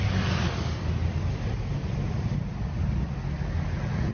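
City street traffic: a steady low rumble of cars and buses on the road, with one vehicle going by about half a second in. The sound drops out briefly near the end.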